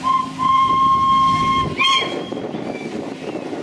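Miniature railway locomotive's whistle: a short toot, then a steady blast of a little over a second that ends in a brief squeak, over a low steady running hum.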